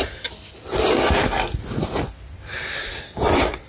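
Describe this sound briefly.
Handling noise from a handheld phone being moved about: several short bursts of rustling and scraping.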